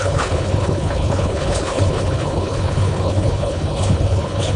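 A steady low hum runs throughout, with a few faint light ticks around four seconds in as salt is sprinkled by hand into a pot of masala.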